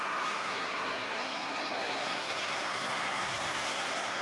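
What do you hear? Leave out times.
Jet engines of an Air Macau Airbus A320 running at high power on its takeoff roll: a continuous roar that swells and fades.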